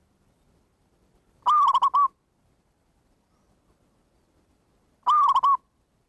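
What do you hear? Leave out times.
Zebra dove (perkutut) cooing.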